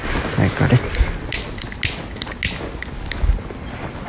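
About six sharp, irregular clicks over roughly two seconds, from a pocket lighter being flicked again and again without catching.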